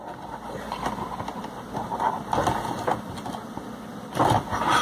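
Small clicks, taps and rattles of fingers working tiny plug-in wire connectors onto the circuit board of a disk drive, with a louder run of clicking and scraping near the end.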